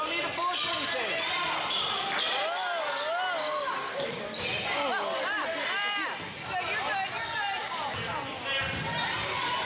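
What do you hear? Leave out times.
Basketball dribbling and bouncing on a hardwood gym floor during play, with players' shoes squeaking and voices calling out, all echoing in a large gym.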